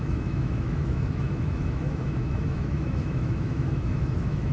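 Cabin noise inside a Boeing 787-9 airliner: a steady, loud rumble of the GEnx engines and airflow, with a thin steady whine above it.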